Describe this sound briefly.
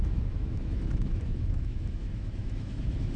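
Amtrak passenger train approaching and passing. The diesel locomotives' engines rumble steadily as they near.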